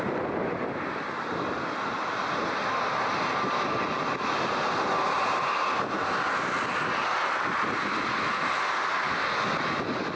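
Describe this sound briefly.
Boeing 777-300ER's twin GE90 turbofan engines running at low taxi power as the airliner taxis, a steady jet rush with a faint high whine.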